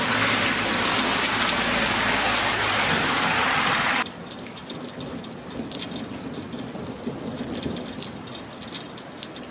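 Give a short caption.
Rain falling with many separate drop hits.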